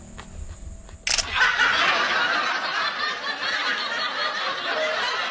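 A sharp camera-shutter click about a second in, followed by continuous laughter.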